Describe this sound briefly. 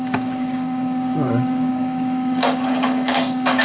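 MIG welder laying a tack weld on sheet steel.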